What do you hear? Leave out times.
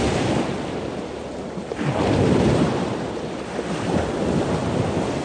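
Sea waves washing and breaking, with wind buffeting the microphone.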